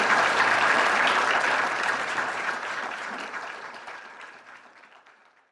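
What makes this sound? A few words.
audience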